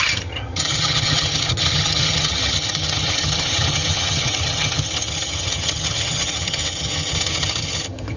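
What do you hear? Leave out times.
Stick (arc) welding on steel car wheel rims.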